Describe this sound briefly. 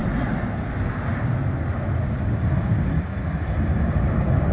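The three turbofan engines of a McDonnell Douglas MD-11F freighter at takeoff thrust.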